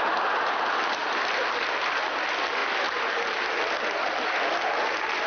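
Theatre audience applauding: a dense, even patter of many hands clapping.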